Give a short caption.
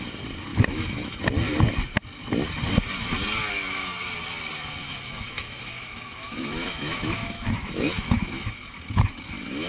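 Enduro motorcycle engine revved in repeated short blips, its pitch rising and falling, as the bike is forced over tyres and logs, with sharp knocks and clatter from the bike striking the obstacles.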